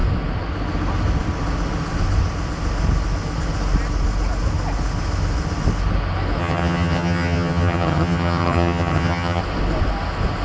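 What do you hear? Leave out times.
Parasail boat running under way: a steady engine rumble.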